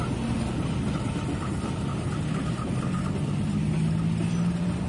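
Diesel locomotive hauling passenger coaches passes close by below, its engine running loudly as a continuous low rumble. A steady low hum in it grows stronger about three seconds in.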